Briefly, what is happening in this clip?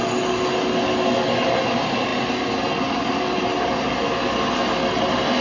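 Haas VF-4 CNC vertical mill running its spindle warm-up program.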